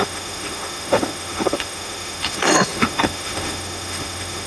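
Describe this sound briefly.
Kitchen knife cutting and scraping the insulation on a red wire, with scattered small clicks and knocks of the knife and wire on a wooden bench. It comes as irregular short sounds.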